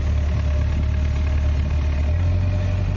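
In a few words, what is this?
excavator engine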